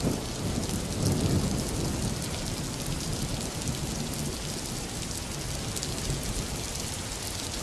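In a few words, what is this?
rain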